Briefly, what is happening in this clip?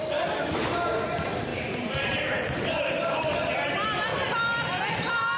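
A basketball bouncing on a hardwood gym floor.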